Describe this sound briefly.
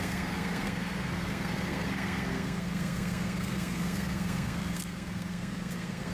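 Steady hum of a parked Boeing 787's cabin air system: a constant low drone under an even rush of air.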